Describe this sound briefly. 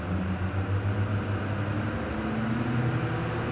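Twin-turbo LB7 Duramax 6.6 L V8 diesel running under load on an engine dyno during a power pull. It grows steadily louder, with a high whine that climbs in pitch as the turbos build boost.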